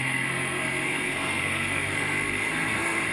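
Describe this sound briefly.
Modified race car's V8 engine heard from inside the cockpit at racing speed, loud and continuous.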